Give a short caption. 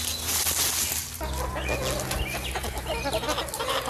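Backyard hens clucking on and off as they feed on silver beet leaves.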